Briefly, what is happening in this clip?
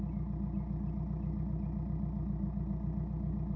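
Subaru WRX's turbocharged FA20DIT flat-four idling steadily through Tomei unequal-length headers, a Cobb catted J-pipe and a Carven cat-back exhaust.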